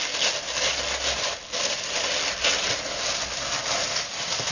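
Packaging being handled as a cardboard box is opened and its contents unpacked: continuous crinkling and rustling, with a short break about one and a half seconds in.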